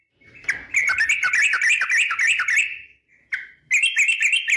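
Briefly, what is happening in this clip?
Yellow-vented bulbul singing.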